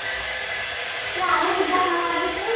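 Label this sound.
RC toy car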